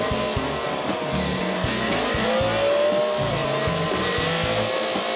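Diesel engine of a semi truck heard from inside the cab as the truck moves off, the engine note rising and falling as it pulls.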